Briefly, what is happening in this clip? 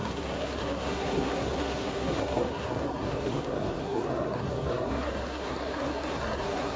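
Hitachi crawler excavator's diesel engine running steadily as it works, with hydraulic and machine noise over a low hum.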